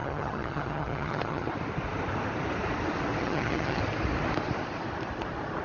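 Aare river current rushing and churning around a bridge pier: a steady, even rushing of water.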